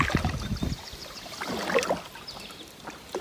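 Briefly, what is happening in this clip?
Paddle strokes from a solo Old Town Pack canoe.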